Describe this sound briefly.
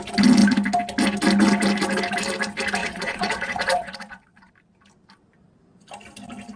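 Farting and splashing noises from a person on a toilet, in a string of separate bursts with pauses between them.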